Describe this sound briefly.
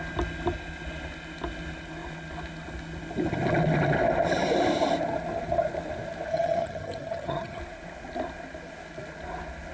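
Scuba diver breathing through a regulator underwater.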